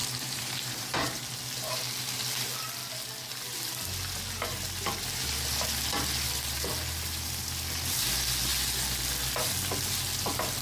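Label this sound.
frying vegetables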